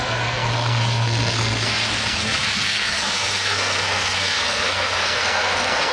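Twin turboprop engines of a Bombardier Dash 8 Q400 airliner as it touches down and rolls out: a steady loud rushing with a low propeller drone that drops slightly in pitch about three seconds in.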